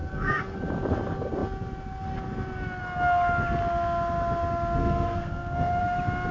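VX-30 RC plane's motor and propeller whining steadily in flight. Its pitch drops a little and it gets louder about three seconds in, and it falls away right at the end. Wind rumbles on the microphone underneath.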